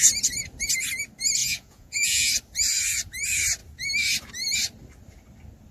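An animal's high-pitched call, repeated about nine times in quick succession over the first five seconds, each call short with a bending pitch.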